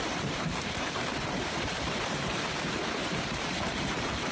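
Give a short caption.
Heavy hailstorm: hailstones pelting down on open ground in a dense, unbroken clatter.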